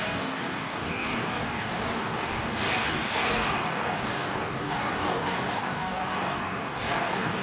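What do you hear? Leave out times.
Footsteps and knocks on the steel floor and grating of a dredger's engine room, many short thuds over a steady mechanical hum.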